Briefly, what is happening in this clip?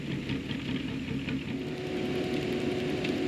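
New Holland T7.210 tractor's six-cylinder diesel working steadily, pulling a Bunning Lowlander 15 muck spreader as it spreads.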